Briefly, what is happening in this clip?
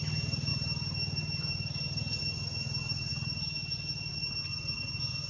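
Steady background drone.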